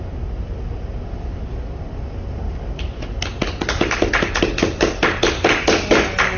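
Hand clapping from a small audience at the end of a talk: a short run of sharp, evenly spaced claps, about five or six a second, starting about three seconds in and lasting roughly three seconds, over a steady low room hum.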